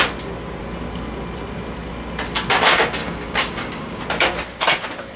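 A few short knocks and scuffs over a low room hum: one near the start, a quick cluster about two and a half seconds in, then a few single ones.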